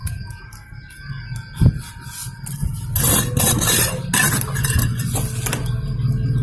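Hands patting and rubbing damp soil packed over the roots in a plastic pot, with rough scraping and a knock against the pot's hard rim. The scraping is loudest in the middle, and a low rumble builds in the second half.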